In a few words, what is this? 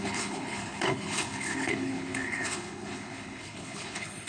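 metal plate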